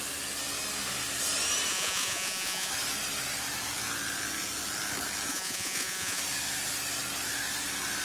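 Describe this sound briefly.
Janilink portable carpet extractor's vacuum motor running steadily with a constant hum, as its hand tool is drawn across wet carpet.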